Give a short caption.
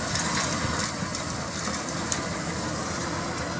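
McCormick MC105 tractor engine running steadily as it pulls a rotary hay implement through the field.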